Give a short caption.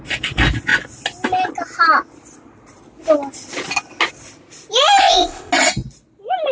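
A toddler's voice making short wordless sounds, with several knocks and clinks of a small metal toy pot and utensils.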